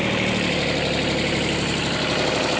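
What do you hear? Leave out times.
VST mini tractor's diesel engine idling steadily.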